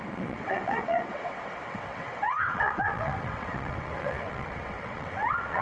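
Steady rush of water and a raft sliding down an enclosed tube waterslide. Riders' high-pitched cries break out over it three times, about half a second in, near the middle and near the end.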